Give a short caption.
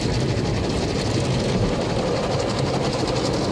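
Automatic car wash heard from inside the car: the wash machinery runs with a low hum as the brushes pass.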